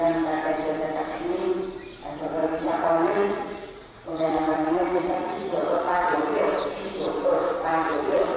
大鳥247, Daniao, Dawu Township - Morning in the tribe
Morning in the tribe, Tribal Message Broadcast, birds sound, traffic sound